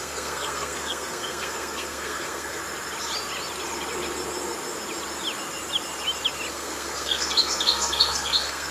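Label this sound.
birds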